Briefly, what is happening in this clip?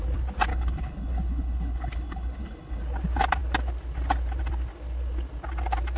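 Curved plastic pieces of a Ravensburger 3D puzzleball clicking and tapping as they are handled and pressed into place: irregular sharp clicks, a few louder than the rest, over a steady low hum.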